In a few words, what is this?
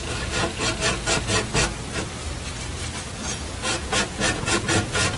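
rubbing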